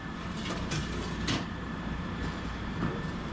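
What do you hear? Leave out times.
Wire racks clinking and scraping as they are slid into the runners of a Moffat Turbofan convection oven.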